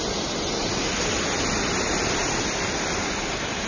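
River water pouring over a low concrete weir and churning in the pool below: a steady, even rush.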